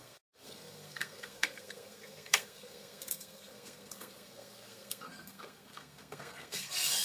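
A corded electric drill runs for about a second near the end, its motor whine rising and then falling away. Before it come a few light knocks.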